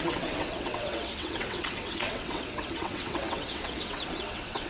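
A crowd of baby chicks peeping continuously, many short falling chirps overlapping, with two sharp clicks about two seconds in.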